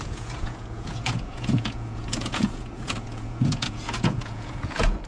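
Clicks and knocks of hands handling a compressor fridge, its door and plastic shelf, over a steady low hum that stops about three and a half seconds in. A heavier knock comes about four and a half seconds in.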